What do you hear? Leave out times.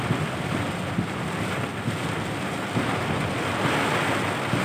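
Heavy rain pelting a car's roof and windscreen, heard from inside the moving car as a dense, steady hiss.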